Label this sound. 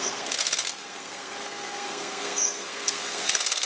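impact wrench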